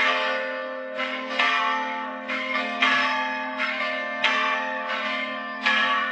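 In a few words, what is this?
church bell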